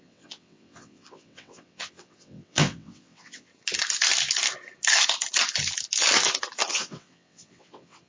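Foil hockey-card pack (Upper Deck Series 2 hobby) being torn open in three long rips, after a single sharp knock about two and a half seconds in. Light clicks of cards being handled come and go.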